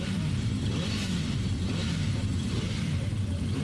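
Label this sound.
motorcycle engine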